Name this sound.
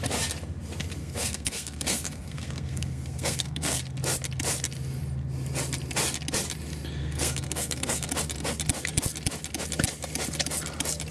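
spray bottle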